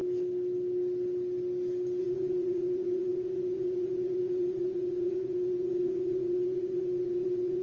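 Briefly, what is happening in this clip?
A steady single-pitch hum that never changes.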